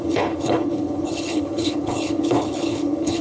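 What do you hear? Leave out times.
Fingers rubbing butter dough into flour in a wooden bowl, crumbling it, with scattered light clicks and taps against the bowl over a steady low hum.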